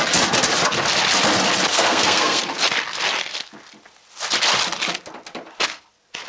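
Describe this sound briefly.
A GAZ-M20 Pobeda car crashing down into a ravine.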